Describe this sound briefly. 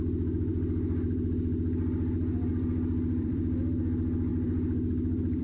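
Boat engine running steadily at constant speed, a deep even drone that does not change in pitch.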